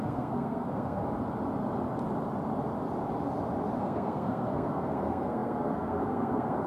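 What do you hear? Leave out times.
Steady, even rumble of distant city traffic, with no bird calls or other distinct sounds standing out.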